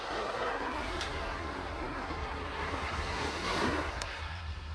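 Small waves lapping and washing onto a sandy beach, one wash swelling louder about four seconds in, with wind rumbling on the microphone.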